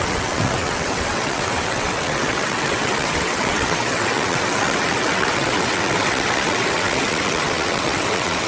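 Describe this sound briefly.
Thompson River water rushing in a steady, even noise.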